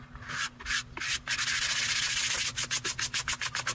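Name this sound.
paintbrush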